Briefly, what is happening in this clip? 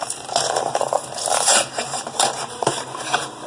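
A Funko Mystery Minis blind box being opened and the foil bag inside torn open and crinkled: irregular rips and crackles of thin packaging.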